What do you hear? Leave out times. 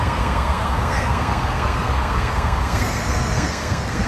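Cicadas droning steadily in summer trees, over a low wind rumble on the phone's microphone while running.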